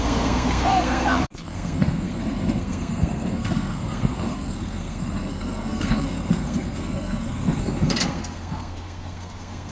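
Diesel engine of a Mitsubishi Canter dump truck loaded with stones revving under load as it labours up out of a river. The pitch rises at the very start, then there is an abrupt cut. After the cut a truck engine runs steadily from further off.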